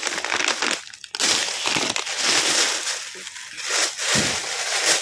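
Plastic food packaging crinkling and rustling as it is handled, in stretches with a short pause about a second in.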